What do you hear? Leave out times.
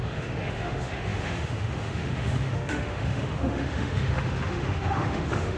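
Brisk footsteps of people walking across a hard floor, over a steady low rumble, with voices in the background.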